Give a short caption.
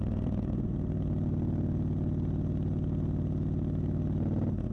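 Triumph Scrambler 1200 XC's 1200 cc parallel-twin engine running at steady cruising revs under the rider.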